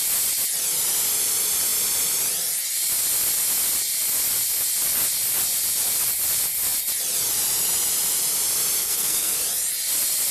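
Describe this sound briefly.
A hand-held glassworking torch flame hisses steadily while it heats a borosilicate glass joint. The tone of the hiss sweeps up and down several times.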